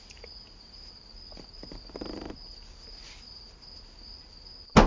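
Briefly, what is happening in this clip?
A cricket's steady high chirring with soft rustling and kissing sounds.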